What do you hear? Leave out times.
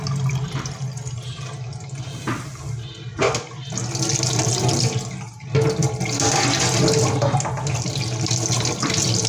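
Kitchen tap water running into a stainless steel sink basin and splashing over a hand and a drain-cleaning tool, draining down the just-unclogged drain.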